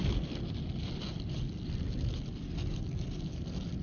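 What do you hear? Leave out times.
Steady low wind rumble on the microphone.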